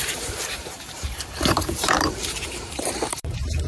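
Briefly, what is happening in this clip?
Plastic air box and intake pipe being worked loose and lifted out of a car's engine bay, pulled free of its rubber mounting bungs: scattered sharp knocks and clicks of plastic.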